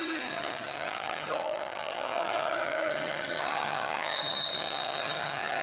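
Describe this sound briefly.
Indoor volleyball play in a reverberant sports hall: the ball is struck and bounces repeatedly, and sneakers give short high squeaks on the court floor several times. Players and spectators call out throughout.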